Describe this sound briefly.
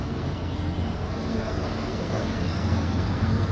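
Low, steady drone of military aircraft flying overhead, slowly growing louder as they come closer.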